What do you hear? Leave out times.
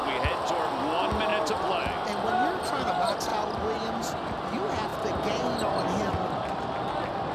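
A basketball bouncing on a hardwood court during live play, with players and coaches calling out. The arena is nearly empty, so there is no crowd noise over the court sounds.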